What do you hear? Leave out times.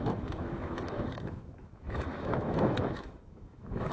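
Mountain bike riding over dirt jumps: knobby tyres rolling and crunching on packed dirt, with the bike rattling and wind noise on the microphone. The noise drops out briefly several times and comes back.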